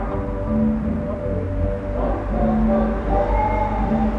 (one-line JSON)
{"title": "Dywity, Polska - Shrovetide in village cultural center", "date": "2013-02-09 18:51:00", "latitude": "53.83", "longitude": "20.47", "altitude": "121", "timezone": "Europe/Warsaw"}